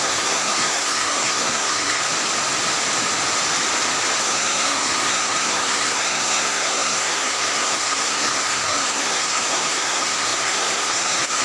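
Heavy rain falling steadily on tiled roofs: an even, unbroken hiss.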